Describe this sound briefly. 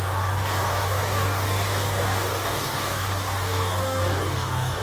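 Air-cooled Magirus-Deutz V8 truck engine running under way, a steady low drone.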